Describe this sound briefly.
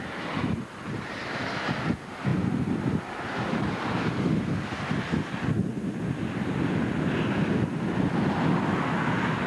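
Gusty wind buffeting an outdoor camcorder microphone, a rushing noise that keeps swelling and dipping.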